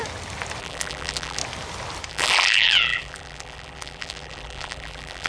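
A cat meowing twice: a short meow right at the start, then a louder, rougher meow about two seconds in.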